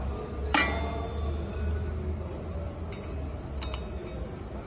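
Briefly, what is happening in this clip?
Metal-on-metal knocks and clinks on the steel parts of a press frame.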